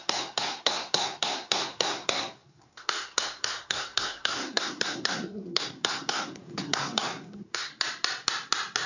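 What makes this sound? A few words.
mallet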